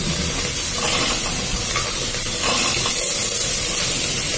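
Spiced banana stem sizzling in oil in an open pressure-cooker pot as red lentils and chickpeas are tipped in. The sizzle surges louder about a second in and again around three seconds in.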